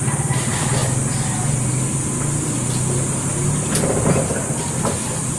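A steady low engine hum, with a few faint clicks and knocks over it.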